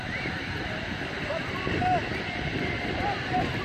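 Distant shouts and calls from young footballers and sideline spectators, with wind rumbling on the microphone. Louder calls come about two seconds in and again near the end.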